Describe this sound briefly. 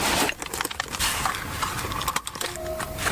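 A nylon camera backpack being unzipped and rummaged through, with zipper rasps, fabric rustling and the clicks and scrapes of a hard-shell drone case being lifted out and opened.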